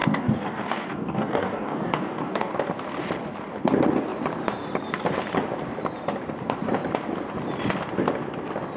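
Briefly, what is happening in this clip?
Many fireworks going off at once with no pause: a dense barrage of bangs and crackling, with a few short whistles over it.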